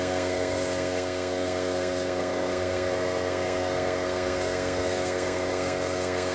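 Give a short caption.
Compressed-air spray gun hissing steadily as paint is sprayed, over the continuous hum of the air compressor that feeds it.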